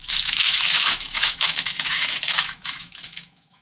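Wrapper of a Panini Select Baseball card pack being torn open and crinkled by hand: a dense crackle that is loudest about a second in and dies away about three and a half seconds in.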